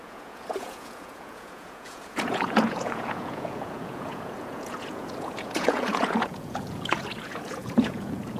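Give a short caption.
A duck quacking.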